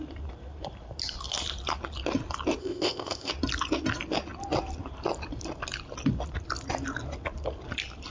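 Close-miked chewing and wet mouth sounds while eating rice and squid roast by hand, mixed with the soft squish of fingers working rice on the plate. A dense run of short sharp clicks, loudest about a second in.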